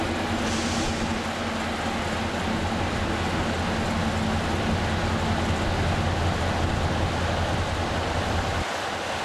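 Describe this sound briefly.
The BMW M5 E39's wheels and drivetrain coasting down on the dyno rollers after a pull.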